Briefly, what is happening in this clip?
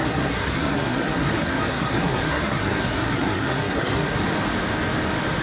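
Electric motor and propeller of a Raptor FPV model plane, heard through its onboard camera: a steady high whine over dense wind and vibration noise.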